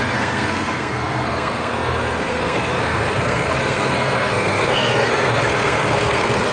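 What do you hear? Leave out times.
A Nissan Grand Livina's freshly overhauled four-cylinder petrol engine idling steadily and smoothly.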